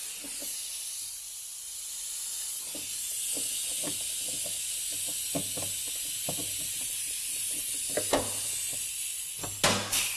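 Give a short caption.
Air-powered pop-rivet gun on an air hose hissing steadily, with several sharp snaps as rivets are pulled and set.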